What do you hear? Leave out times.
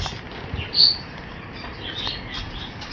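Short, high chirps from a hummingbird, scattered irregularly.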